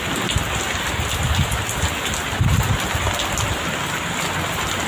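Steady rain falling, with scattered small drop ticks and a few low thumps about two and a half seconds in.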